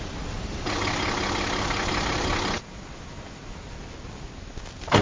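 An engine idling steadily for about two seconds, starting and stopping abruptly, then a single sharp click near the end.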